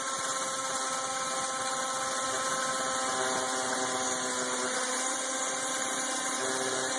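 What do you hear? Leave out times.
Electric drill boring into the brick wall at the edge of a metal wall vent cap.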